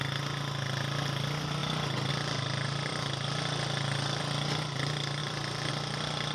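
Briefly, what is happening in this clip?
Motorcycle engine running steadily, heard from on board while riding along a dirt lane.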